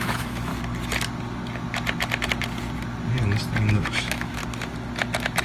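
Plastic Nerf Hyper blaster being handled and lifted out of its cardboard box: a scatter of light plastic clicks and taps over a steady low hum.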